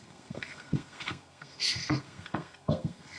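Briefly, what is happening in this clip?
Handling noise from someone shifting about on a couch right beside a laptop's built-in microphone: fabric rustling and a run of irregular bumps and knocks as the laptop is jostled.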